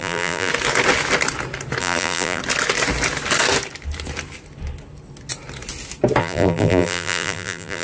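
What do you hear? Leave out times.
Plastic postal mailer bag crinkling and tearing as hands pull it open and draw out plastic- and bubble-wrapped packets, in irregular handling noise.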